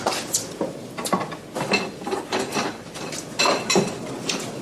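A run of irregular light clinks, clicks and knocks from small hard objects being handled, a few of them with a short ring.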